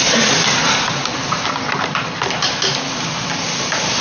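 A wooden turntable under a game board spins with a soft whir that fades over the first second. Then come several light clicks as plastic pawns are tapped across the board.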